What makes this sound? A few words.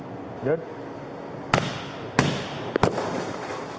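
car window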